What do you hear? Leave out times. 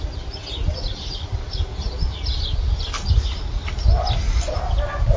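Small birds chirping repeatedly in the background.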